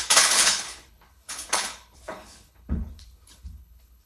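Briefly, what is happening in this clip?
Wooden 2x4 frame of a fold-up ceiling stand being swung up and down by hand: wood knocking and scraping against the ceiling framing where it catches.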